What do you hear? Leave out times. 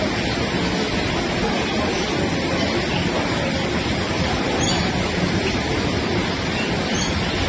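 Bird-park ambience.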